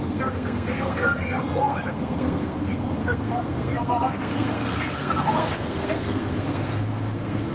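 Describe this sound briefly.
Engines of a pack of dirt-track modified race cars running steadily at low speed as the field circles together, with voices heard over them.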